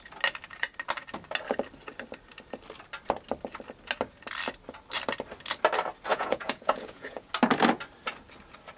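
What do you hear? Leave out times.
Irregular clicks, taps and light rattles of hands and tools working on the boost solenoid and its hoses and fittings.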